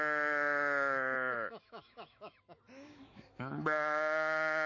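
A man's vocal imitation of a cow's calf bawling into a microphone: one long, steady call that falls away about one and a half seconds in, a few short broken sounds, then a second long call beginning near the end.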